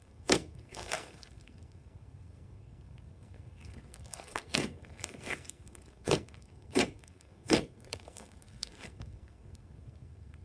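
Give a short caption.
Hands squeezing and stretching glossy slime.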